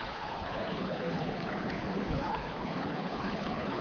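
A steady wash of rain and outdoor noise on a wet path, heavy in the lows, with faint voices of people talking nearby.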